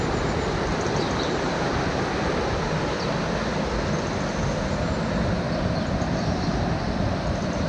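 Steady rushing of river water pouring over a weir, an even, unbroken roar.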